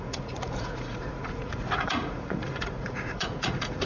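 Small metal clicks and clinks of a socket tool and a 10 mm bolt as the coolant bottle's mounting bolt is started into its threads by hand. The sharpest click comes about two seconds in, with two more about a second later.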